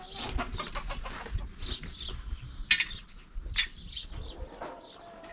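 Domestic chickens clucking, with a longer call near the end, over scattered knocks and clicks; two sharp, bright clinks stand out about two and a half and three and a half seconds in.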